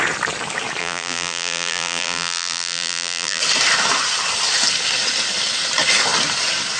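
Food sizzling as it is stirred in a frying pan, with a few sharp clinks of the utensil against the pan. The sizzle swells about two and a half seconds in and fades near the end.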